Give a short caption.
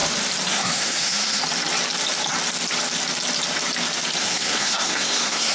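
Mangrove snapper fillets frying in a skillet, a steady sizzle and crackle of hot oil.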